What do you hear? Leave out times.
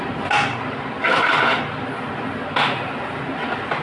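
Small cardboard boxes of slate pencils handled on a plastic plate: a few sharp taps as the boxes are set down, and two rattling bursts of quick clicks.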